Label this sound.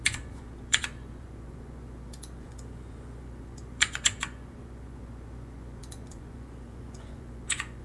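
keyboard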